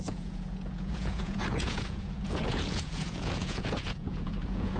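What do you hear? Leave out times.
Off-road truck engine running steadily at crawling speed on a rough trail, with frequent sharp knocks and thumps as the truck jolts over the ground.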